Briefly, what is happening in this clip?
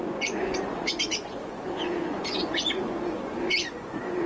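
Many small birds chirping continuously in quick high notes, with a low, repeated cooing underneath.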